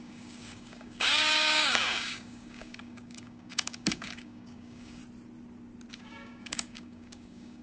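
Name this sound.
electric screwdriver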